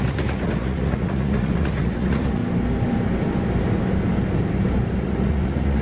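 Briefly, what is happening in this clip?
Scania K280UB bus's 9.3-litre five-cylinder diesel engine running under way with road noise, heard from inside the bus; its low note shifts in pitch a few times, with brief bouts of rattling.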